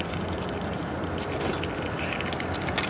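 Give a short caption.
Irregular sharp taps and clicks of animals feeding at a windowsill feeding spot, over a faint background with a few faint, short high chirps.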